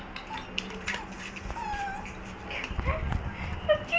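A puppy whining: a few short, high, wavering whines, one about two seconds in and more near the end, over faint clicks and a low steady hum.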